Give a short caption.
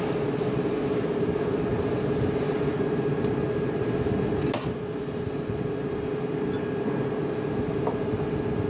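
Hammer striking a steel punch on a welding machine's cooling-fan bearing clamped in a bench vise, during the bearing replacement.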